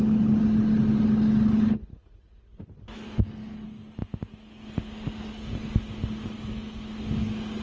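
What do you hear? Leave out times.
Dennis Eagle Olympus Elite bin lorry running at a standstill with a steady hum from its engine and hydraulics.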